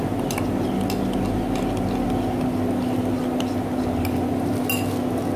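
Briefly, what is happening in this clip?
A metal spoon stirring a fish-sauce and pepper seasoning mix in a ceramic bowl.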